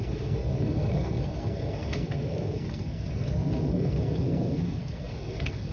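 Steady low rumble of wind buffeting the microphone, swelling about a second in and again around the middle, with a few faint ticks.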